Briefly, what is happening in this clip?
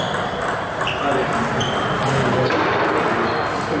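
Celluloid-style table tennis ball clicking off paddles and the table in rallies, each hit a sharp tick with a short ringing ping, over a steady babble of voices in the hall.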